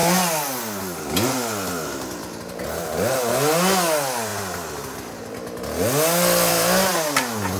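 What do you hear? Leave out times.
Chainsaw engine revved in repeated short bursts.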